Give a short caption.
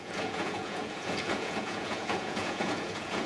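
AKAI front-loading washing machine tumbling a wet load.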